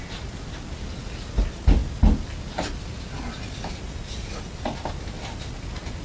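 A few sharp knocks, two close together about one and a half seconds in and a fainter one just after, as a wedge is worked into the gap between a pre-hung door's frame and the rough opening to shim it level.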